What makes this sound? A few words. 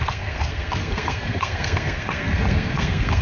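horse hooves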